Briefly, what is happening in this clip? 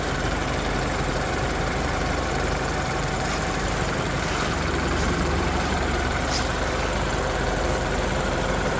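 Freshly rebuilt BMW N20 2.0-litre turbocharged four-cylinder engine idling steadily, still warming up from a cold start.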